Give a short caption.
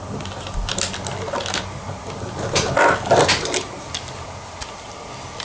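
Plastic K'nex rods and connectors clicking and snapping together as pieces are fitted into a model by hand. The clicks are sharp and come irregularly, singly or in small clusters.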